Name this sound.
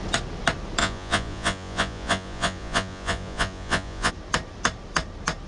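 metal clicks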